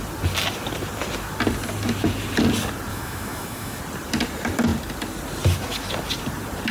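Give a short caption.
Plastic LEGO pieces clicking and tapping as they are handled and pressed together.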